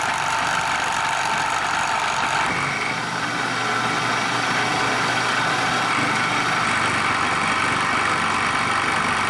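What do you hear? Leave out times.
Milling machine running.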